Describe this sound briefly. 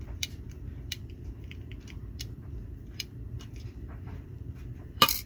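Light metallic clicks and taps of a small screwdriver and a diecast metal model truck being handled while its base is taken off.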